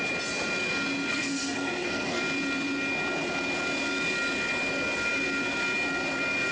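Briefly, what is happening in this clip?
Intermodal freight train's double-stack and trailer cars rolling steadily past, wheels rumbling on the rails, with steady high ringing tones over the rumble.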